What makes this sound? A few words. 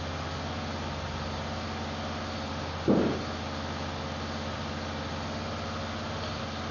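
sawmill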